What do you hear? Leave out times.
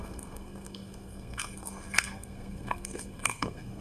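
Chewing and biting while eating rice and fried chicken by hand, with scattered crunches and short clicks.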